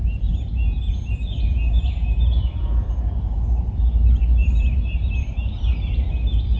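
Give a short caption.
Dawn birdsong: rapid trilling songs repeated over and over, with thinner high chirps, over a low steady rumble.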